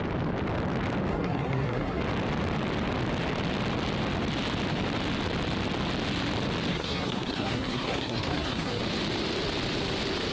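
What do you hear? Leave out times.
Rush of wind over the microphone and tyre roar from an engineless gravity car coasting downhill.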